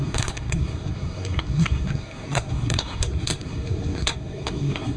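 Fingerboard clacking as fingers flick and land it through tricks: a string of irregular sharp clicks, over a steady low hum.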